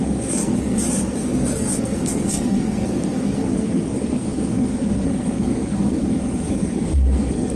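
Plastic parts of a handheld vacuum's dust container rubbing and clicking faintly as it is twisted open and handled. A few small ticks come in the first seconds, and there is a soft thump near the end.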